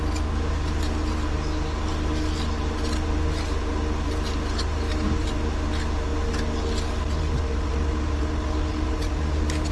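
A steel tuckpointing tool scrapes and ticks irregularly against wet mortar and concrete block as mortar is packed into a cracked foundation joint. Under it runs a steady machine hum.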